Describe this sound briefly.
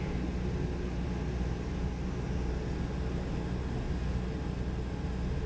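Steady engine drone and cabin hum inside a jet airliner taxiing at low power, heard from a window seat.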